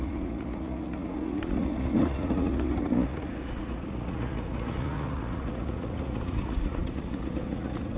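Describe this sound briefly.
KTM 200 XC-W two-stroke single-cylinder dirt bike engine running under load while being ridden along a trail, revving up and down with the throttle.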